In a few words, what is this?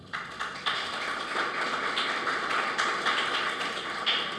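applause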